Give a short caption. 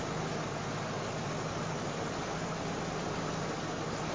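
A vintage fire engine's engine running steadily at idle.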